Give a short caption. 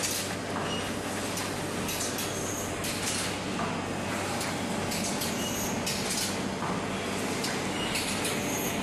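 HM-ZD240 automatic rigid box making machine running: a steady mechanical din with a low hum and a continual clatter of clicks and knocks from its feeding, gluing, conveyor and box-forming units.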